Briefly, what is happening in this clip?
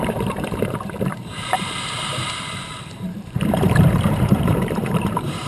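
Scuba regulator breathing heard underwater.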